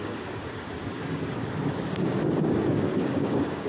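Steady rain falling, with a roll of thunder that builds from about one and a half seconds in and is loudest near the end.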